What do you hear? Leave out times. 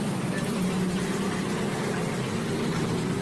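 Road traffic: a low, steady engine hum.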